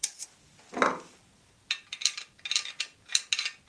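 Light metallic clicks and clinks from a car-body file holder being handled while its tension screw is turned with a screwdriver to bow the file blade. A duller knock comes about a second in, and a quick run of sharp clicks follows in the second half.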